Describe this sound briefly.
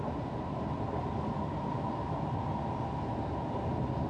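Siemens C651 MRT train running, heard from inside the carriage: a steady rumble with a constant whine.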